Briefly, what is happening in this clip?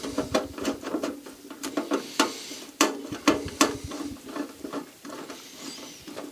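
Hands fitting parts onto a Samsung CDH 44R CD player's casing during reassembly: scattered clicks, taps and knocks of plastic and metal, a few of them sharper, over a faint steady hum.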